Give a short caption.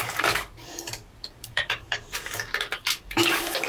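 Wet rubber water balloons being handled and squeezed by hand against each other in a bathtub: irregular small clicks, rubs and squeaks of wet rubber.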